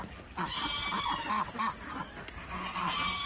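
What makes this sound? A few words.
duck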